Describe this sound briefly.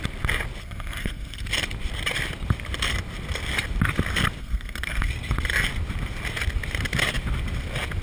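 Steady footsteps of crampons crunching on snow and rock.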